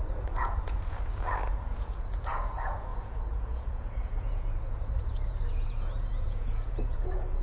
Teofila Mateckiego, Poznan - spring bird activity
bird communication on a back road. (roland r-07)